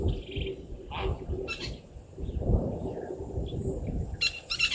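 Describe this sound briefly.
Wild birds chirping and calling over and over in the bush.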